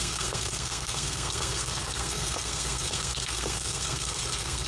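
Salted mackerel frying in a frying pan: a steady sizzle with small pops scattered through it.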